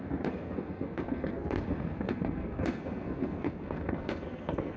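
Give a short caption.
Many aerial fireworks shells bursting over a city at once.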